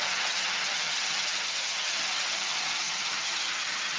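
Hot cooking oil sizzling hard where water has been poured in over sugar in an aluminium karahi: the water boiling off in the oil as a loud, steady hiss.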